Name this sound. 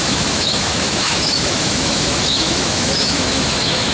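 bird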